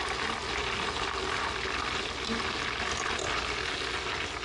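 Breaded lobster tail deep-frying in hot lard in a cast iron Dutch oven: a steady sizzle with scattered small pops and crackles, and one sharp click near the end.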